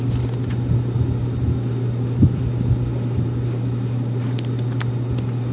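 Steady low background hum, with a few faint clicks, the clearest about two seconds in.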